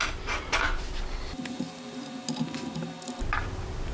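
Electrolytic filter capacitors being handled and their leads pushed into a printed circuit board: a few light clicks and small handling noises.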